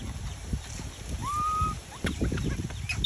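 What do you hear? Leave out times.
Baby macaque cooing.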